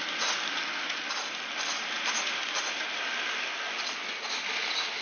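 Hornby model coal train with loaded hopper wagons running past on the track: a steady, loud rattle of wheels on rail, peppered with frequent clicks.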